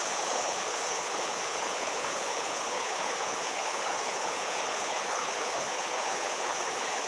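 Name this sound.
rushing water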